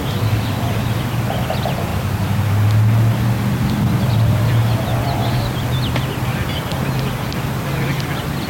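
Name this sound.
hum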